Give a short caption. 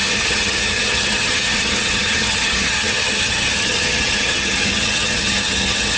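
Thermwood CNC router's spindle running steadily while its cutter mills a block, a constant machine whine and hiss with an even hum underneath.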